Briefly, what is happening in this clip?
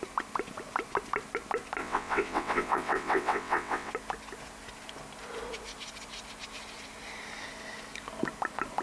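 Mouth sounds close to a microphone.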